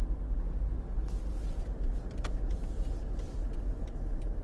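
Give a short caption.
A car driving along a road: a steady, loud low rumble of engine and tyre noise.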